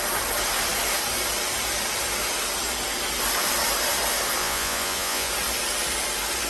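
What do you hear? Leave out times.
Handheld hair dryer running steadily, blowing onto wet, curly hair held taut on a round brush during a straightening blow-dry.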